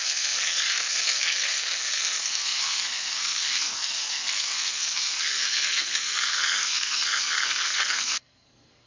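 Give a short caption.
Jet of water hitting an aluminium anthill cast and the soil packed around it, washing the dirt out.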